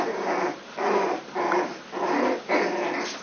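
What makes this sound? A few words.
puppy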